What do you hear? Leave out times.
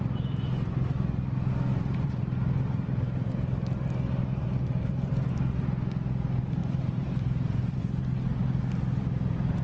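Steady low engine hum of motor traffic or an idling vehicle, with a few faint crinkles and clicks from the ice-cream wrapper and plastic glove.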